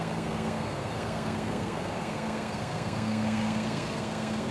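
Steady low hum of a running engine or motor, a few held low tones fading in and out over an even background rumble.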